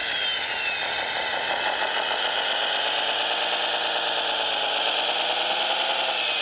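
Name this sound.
RC construction machine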